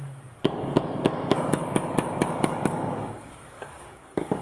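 Steel-headed hammer tapping a hardwood insert strip laid on a wooden block, a quick run of sharp light blows at about five a second for two seconds, then a few more taps near the end. This is kigoroshi: crushing the wood fibres so the insert slips more easily into its cut-out.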